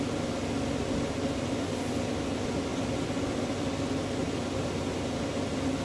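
Steady mechanical hum and hiss of room background noise, an even drone with no distinct events.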